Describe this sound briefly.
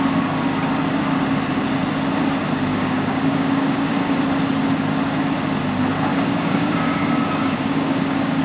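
JCB 3DX backhoe loader's diesel engine running steadily under hydraulic load while the backhoe arm digs and swings soil. Its pitch wavers slightly now and then.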